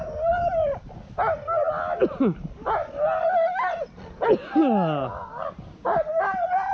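Greyster sled dogs yelping and howling while held back in harness: about five loud, high, wavering calls in quick succession, a couple of them sliding steeply down in pitch. This is the eager pre-start noise of sled dogs wanting to run.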